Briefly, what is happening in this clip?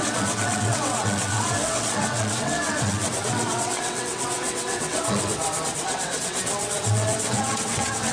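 Brisk scrubbing by hand on the pin-studded metal selector plate of a Rock-ola 443 jukebox: a fast, steady rasp of many short strokes, working stubborn old gunk off the plate.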